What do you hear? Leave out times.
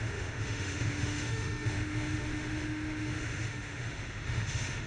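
Yamaha R6 sportbike's inline-four engine under way, its note rising several times and dropping back as the bike speeds up and changes gear, over a steady low wind rumble on the mounted camera's microphone.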